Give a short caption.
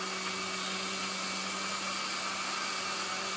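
Electric mixer-grinder (mixie) running as it grinds raw rice, sour curd, coconut and green chilli into a batter.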